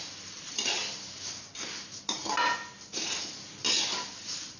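Spatula scraping and tossing dry flattened rice (poha) around a metal kadhai, mixing it into the spiced oil tempering: a series of uneven scrapes, a few with a short metallic ring. The sound cuts off abruptly near the end.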